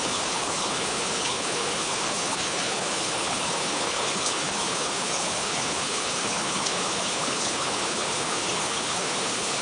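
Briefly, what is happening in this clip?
Steady rain, an even hiss with faint scattered pattering ticks.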